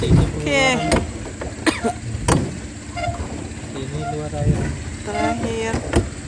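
Small boat moving on a lake: a steady low hum with a few sharp knocks, and faint voices now and then.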